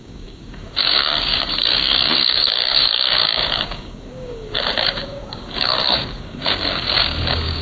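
Bumblebee foraging in a poppy flower: several bursts of scratchy rustling as it scrabbles among the stamens and petals, the longest about a second in. A low wingbeat buzz comes in near the end.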